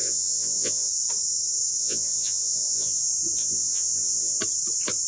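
Steady high-pitched chorus of insects buzzing in the summer vegetation, with scattered short clicks over it.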